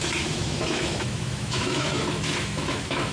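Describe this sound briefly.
Light clinks and knocks of metal kitchenware being handled, a handful of separate sharp ticks spread through, over a faint steady low hum.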